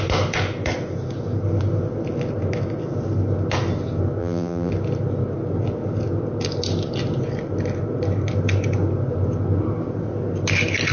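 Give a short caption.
Eggs cracked one at a time into a ceramic bowl.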